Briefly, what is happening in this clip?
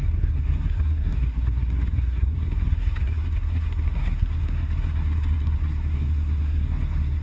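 Harley-Davidson Road Glide Custom's V-twin engine running steadily at highway cruising speed, a deep constant drone mixed with wind rush on the microphone.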